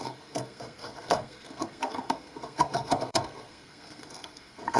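Screwdriver blade scraping and clicking against the terminals of a microwave oven's high-voltage capacitor as they are shorted to discharge it, in an uneven run of clicks with one sharp click just over three seconds in and a short burst of scraping near the end.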